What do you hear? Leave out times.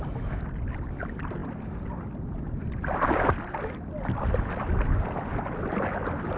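Choppy seawater sloshing and splashing close to the microphone.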